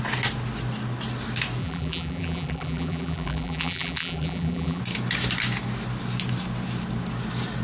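Glossy craft paper rustling and crinkling in short, scattered strokes as a square sheet is folded in half, its corners lined up and the fold pressed down with the fingers. A faint steady low hum lies underneath.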